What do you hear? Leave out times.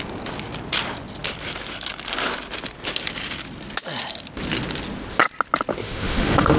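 Shingle pebbles crunching and clattering as flat beach stones are shifted and set down by hand.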